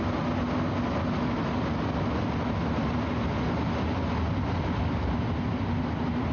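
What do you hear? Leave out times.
Montreal metro train running on its rubber tyres through the tunnel, heard from inside the car: a loud, steady rumble with a constant hum underneath.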